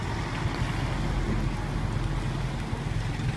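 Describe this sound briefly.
Steady low rumble of street traffic.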